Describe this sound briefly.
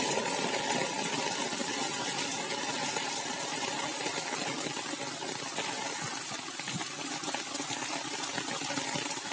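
Heavy rain falling steadily on wet paving and foliage, a continuous hiss of drops.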